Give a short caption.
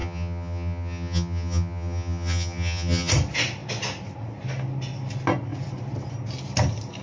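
Cleaver striking garlic cloves on a wooden chopping board.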